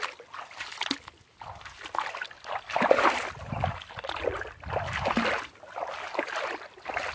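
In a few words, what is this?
footsteps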